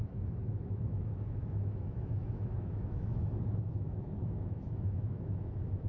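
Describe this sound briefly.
Steady road noise inside a moving car's cabin: a constant low drone of tyres and engine with no change in pitch.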